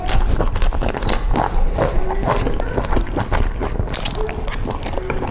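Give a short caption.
Chewing and biting as boiled dumplings are eaten, with many sharp, irregular wet smacks and clicks of the mouth throughout.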